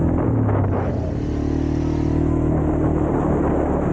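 ATV engine running steadily while riding, its note shifting a little in pitch with the throttle.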